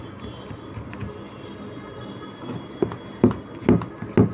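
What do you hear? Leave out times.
A spatula working a thick mango ice cream mixture in a ceramic dish: soft scraping with scattered light clicks.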